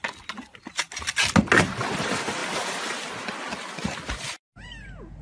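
A bear splashing in a backyard pool: scattered knocks, then steady water splashing. After a sudden cut, a kitten mews once near the end, in a single falling cry.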